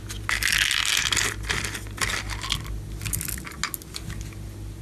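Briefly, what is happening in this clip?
Slime being peeled out of plastic moulds and dropped into a glass dish of slime.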